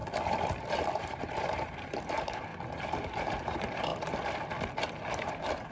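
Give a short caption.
Handling sounds of an iced passion fruit ade being made in a plastic cup, over a steady hum of café equipment.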